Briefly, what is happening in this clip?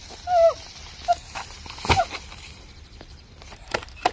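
Machete blades chopping and slicing into green banana trunks.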